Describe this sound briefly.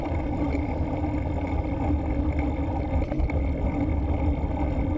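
Wind rushing over a bike-mounted action camera's microphone along with mountain bike tyres rumbling on tarmac, a steady noise broken by a few sharp clicks.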